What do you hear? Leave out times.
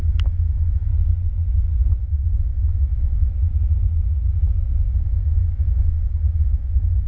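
A 1990 VAZ 21063 with a 1.3-litre four-cylinder engine driving along a sandy dirt road, heard from a camera on its bonnet: a loud, steady low rumble of engine and tyres on the track.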